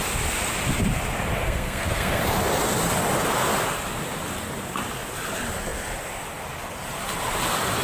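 Surf washing on the shore with wind buffeting the microphone; the rush of the waves swells and fades, loudest about halfway through.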